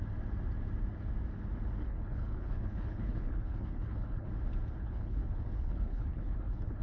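Toyota LandCruiser 70 Series driving at low town speed, a steady low engine drone with tyre and road noise.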